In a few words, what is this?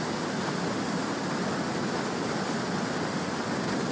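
waterfall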